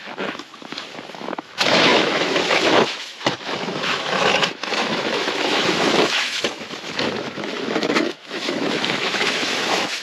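Snow shovel scraping and scooping slush out of and around a hole in lake ice, in a series of long, crackly strokes with short breaks, starting about one and a half seconds in and louder from then on.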